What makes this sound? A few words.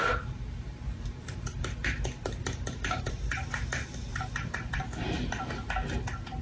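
handheld device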